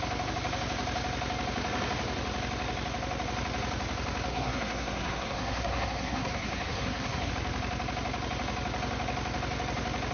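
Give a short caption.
Small single-cylinder stationary diesel engine running steadily under load, driving a homemade log saw that is cutting a teak log.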